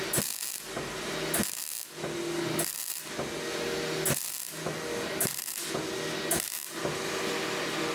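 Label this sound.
welder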